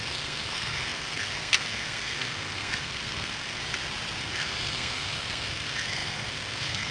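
A few light clicks and taps of metal engine parts being handled by hand around the cam sprocket, the loudest about one and a half seconds in, over a steady background hiss with faint high chirps.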